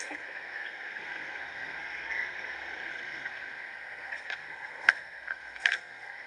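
A few light taps and clinks as food pieces are dropped into glass jars, the loudest about two-thirds of the way through, over a steady background hiss.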